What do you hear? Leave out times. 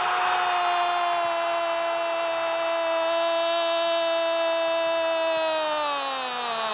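A football commentator's long drawn-out goal cry, "gooool".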